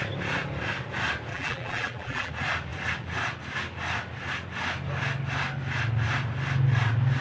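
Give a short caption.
Two-person hand crosscut saw cutting through a mango trunk.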